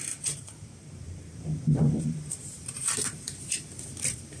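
A few quiet, scattered clicks and taps, with a brief low hum about two seconds in.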